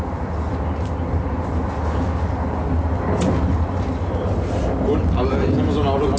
diner hannover-bielefeld
one of those guys bothering you with their cellphones, while you want to eat.
recorded apr 9th, 2009.
Hohnhorst, Germany